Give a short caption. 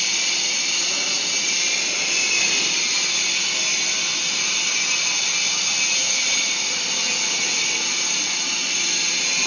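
Hydraulic metal swarf baling press running: a steady machine hum under a strong high hiss, holding an even level with no distinct strokes or impacts.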